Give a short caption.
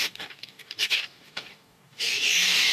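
Ryobi cordless drill boring holes through a thin metal plate.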